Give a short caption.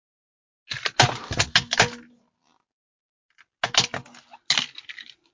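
Hollow plastic action figure cracking and snapping under a car tyre on asphalt. The sound comes in three separate bursts of sharp cracks, with silence between them.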